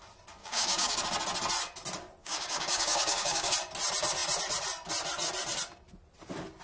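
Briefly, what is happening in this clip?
Sheet metal being sanded by hand with a sanding disc held in the fingers.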